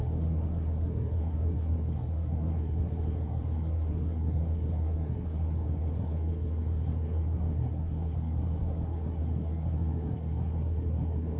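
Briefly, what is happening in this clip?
VDL Bova Futura coach at cruising speed, heard from inside the passenger cabin: a steady, deep engine drone mixed with road and tyre noise.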